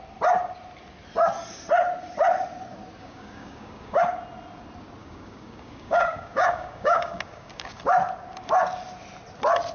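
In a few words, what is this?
dog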